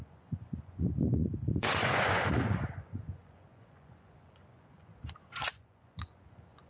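A single blast from a Benelli Nova 12-gauge pump shotgun firing a heavy dove load, about one and a half seconds in, its report dying away over about a second. Wind buffets the microphone before the shot, and a few sharp clicks follow a few seconds later as the shotgun is handled.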